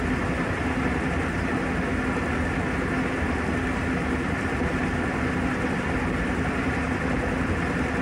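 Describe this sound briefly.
Panasonic top-loading washing machine in its spin cycle, the tub spinning at speed. A steady motor hum with a constant low tone, unchanging throughout.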